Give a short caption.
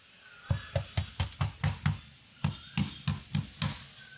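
Hands patting and knocking on a van's sheet-metal floor as a self-adhesive damping sheet is pressed down onto it.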